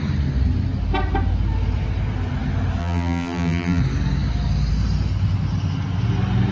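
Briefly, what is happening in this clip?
Vintage cars driving past one after another at low speed, their engines running steadily.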